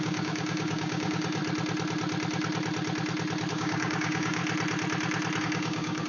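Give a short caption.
Yanmar 2GM two-cylinder marine diesel running steadily on a test stand.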